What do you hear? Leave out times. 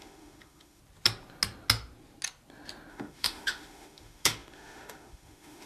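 Casino chips clicking as they are picked up, stacked and set down on a craps table layout: irregular sharp clicks, a few close together at a time, with short pauses between.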